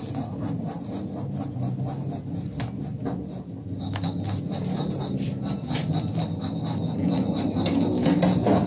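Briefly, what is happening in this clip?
Hands working a platform high-heel shoe: rubbing, scratching and handling noises of the upper and sole.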